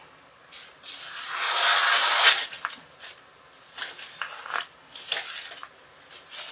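A sheet of paper rustles as it slices down onto the upturned edge of a Daovua Chinese chef knife in a standing paper cut test. A swelling rustle builds for about a second and a half and peaks about two and a half seconds in, followed by scattered light crackles. The paper is only partly cut, so the edge does not fully pass the test.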